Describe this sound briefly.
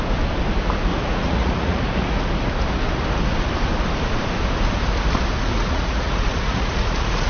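Car driving: a steady rush of road and engine noise, heaviest in the low end.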